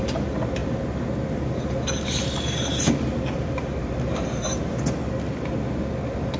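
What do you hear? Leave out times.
Small clicks and scrapes of a hand working the vacuum tube in its socket inside a GA-8000 condenser microphone.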